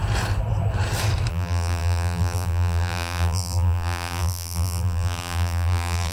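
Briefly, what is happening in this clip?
Brushed 4WD RC rock crawler (Axial Capra 1.9) running slowly over rock: a steady low drivetrain drone under irregular scrapes and clicks as the tyres and chassis rub and knock against the stone, a little louder in stretches.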